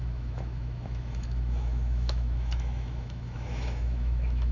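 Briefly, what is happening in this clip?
A few faint, separate clicks and taps from handling the opened Samsung Galaxy S8's small parts and ribbon cables and picking up a precision screwdriver, over a steady low hum.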